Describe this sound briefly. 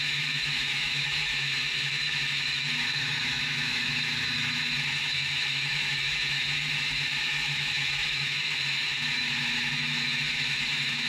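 CNC machine running a milling job: a steady high whine, with a lower hum that fades and returns.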